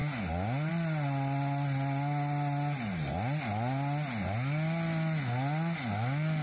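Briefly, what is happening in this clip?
Two-stroke chainsaw cutting xà cừ (African mahogany) wood under load.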